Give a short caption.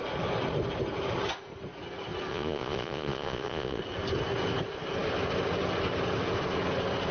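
Jet 14-inch vertical band saw running after being switched on: its 1-horsepower three-phase motor, belt drive and blade wheels make a steady hum with a held mid-pitched tone.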